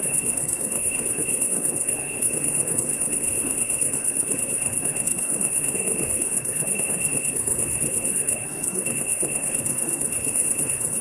Prés de la Molière, Saint-Jean-du-Gard, France - Quiet Night in the Cevennes National Park - part 1
Quiet night and crickets at Saint Jean du Gard in the Cevennes National Park.
Set Up: Tascam DR100MK3/ Lom Usi Pro mics in ORTF.
France métropolitaine, France, 15 July 2020